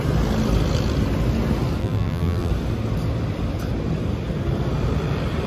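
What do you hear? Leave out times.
Steady road traffic, cars and motorcycles going by.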